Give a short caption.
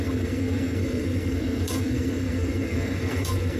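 A steady low appliance hum.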